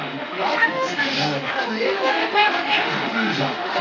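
Several people talking over one another at once, a steady babble of overlapping voices with no one voice standing out.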